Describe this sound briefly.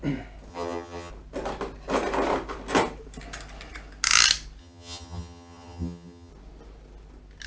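Hand tools being handled: scattered clicks, rattles and scrapes.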